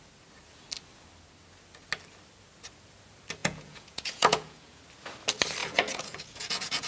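Scattered light clicks and taps of wooden toothpicks and a craft knife handled and cut on a plastic cutting mat, the sharpest about three and a half and four and a half seconds in. From about five and a half seconds in comes a denser run of scratching and rustling.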